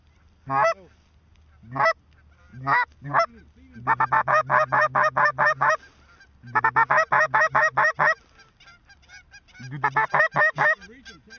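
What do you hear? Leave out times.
Goose calls blown loud and close.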